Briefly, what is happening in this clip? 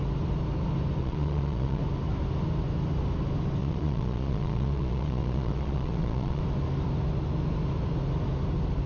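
Helicopter running steadily in flight: a constant engine and rotor noise with a steady low hum that does not change.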